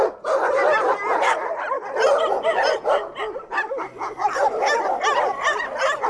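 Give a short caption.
Young domestic pigs grunting and squealing in a pen.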